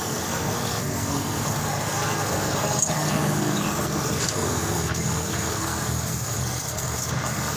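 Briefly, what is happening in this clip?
Gas welding torch burning steadily against a car's exhaust silencer as a seam is welded, a continuous even noise with no breaks.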